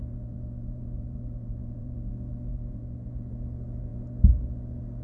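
Steady low electrical hum from a nest-box camera microphone, with a single dull thump in the wooden box near the end.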